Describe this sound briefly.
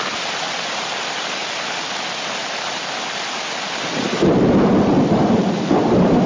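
Heavy rain drumming steadily on a tent.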